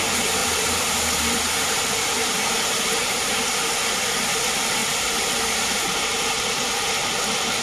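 Water heating in an open stainless pressure cooker on the hob, giving a steady hiss as it comes toward a simmer around the chicken and potatoes.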